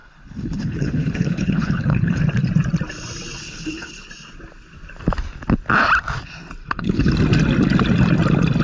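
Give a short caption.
A scuba diver breathing through a regulator underwater.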